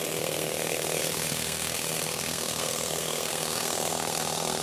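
Hand-held pneumatic rock drill hammering steadily into hard rock, a fast, even rattle, over the steady drone of the tractor-driven air compressor that feeds it.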